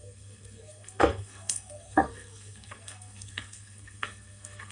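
Sandwich frying in ghee on a tawa over a low flame, with faint sizzling and crackling. A few sharp knocks of a spatula on the sandwich and pan come about one, one and a half and two seconds in, and again near the end.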